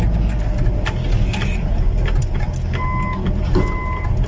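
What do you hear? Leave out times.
Heavy earthmoving machine running, heard from inside its cab as a steady low engine rumble. A reversing alarm beeps at an even rate in two runs.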